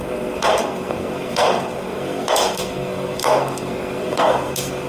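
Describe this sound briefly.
Helgoland flint being knapped.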